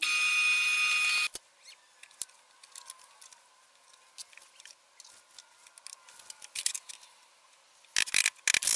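Drill press running steadily for about a second near the start, boring a hole down the centre of a tight-fitting wooden dowel, then light handling clicks and taps, and a short rasping burst near the end.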